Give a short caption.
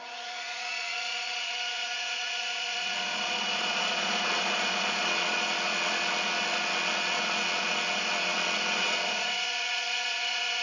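Milling machine spindle starting up with a rising whine and running steadily.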